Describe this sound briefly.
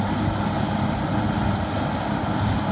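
Engine of a mobile brick-laying machine running steadily, a constant low hum without change in pitch.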